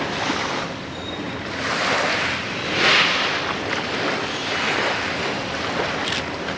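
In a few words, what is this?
waves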